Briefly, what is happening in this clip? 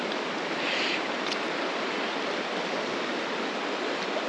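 A shallow river running steadily over a stony bed, a constant rushing of water.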